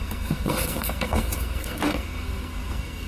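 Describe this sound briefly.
A few sharp clicks and knocks as a plastic heat gun housing and a screwdriver are handled during disassembly, about four in all.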